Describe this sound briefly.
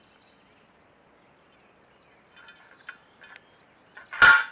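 Backyard birds calling faintly at a feeding station.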